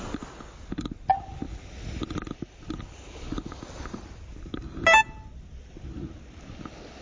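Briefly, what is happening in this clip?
Wind buffeting the microphone and rod-handling and walking noise on a sandy surf beach.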